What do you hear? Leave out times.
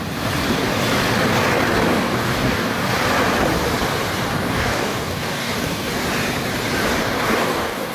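Electric passenger train passing through the station at speed.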